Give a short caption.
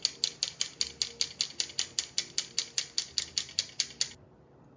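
Round metal sieve tapped quickly by hand to sift flour into a mixing bowl.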